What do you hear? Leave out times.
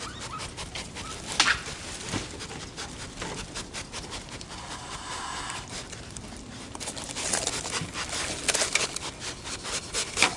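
A raccoon scrabbling at a wire-mesh bird feeder: a dense, uneven run of small clicks and scratches of claws on wire.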